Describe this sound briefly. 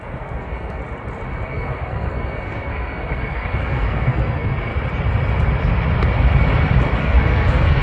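Aer Lingus Airbus A330's jet engines at takeoff power on the takeoff roll.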